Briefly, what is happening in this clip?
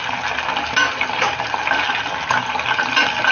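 Chicken pieces sizzling in oil in a stainless steel pot while a metal spoon turns them over.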